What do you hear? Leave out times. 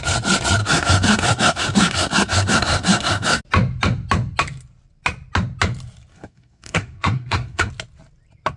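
Woodworking by hand on a log.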